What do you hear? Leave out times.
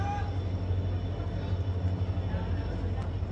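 Passenger train pulling into the station alongside the platform: the heavy low rumble of the locomotive and coaches rolling past.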